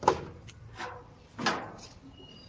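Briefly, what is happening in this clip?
Thick insulated cables being handled and pushed into an electricity meter's terminal block inside a plastic meter box: scattered light knocks and rustles.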